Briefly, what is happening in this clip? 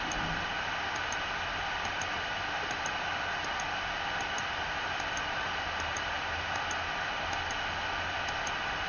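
Steady machine hum made of several steady tones, with a fast, regular ticking running through it.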